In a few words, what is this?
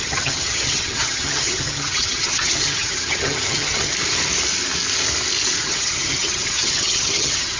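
kitchen tap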